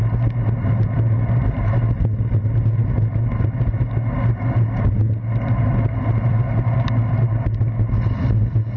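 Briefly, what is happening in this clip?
Steady, loud rumble of wind and road vibration picked up by a handlebar-mounted GoPro Hero 2 in its waterproof housing as the bicycle rolls over wet streets, with a few faint clicks.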